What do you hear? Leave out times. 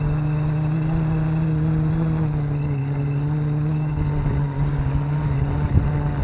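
Electric motors and propellers of a FliteTest ElectroHub multirotor drone in flight, heard from its onboard camera: a steady hum whose pitch drifts gently up and down, over a low rumble of wind on the microphone.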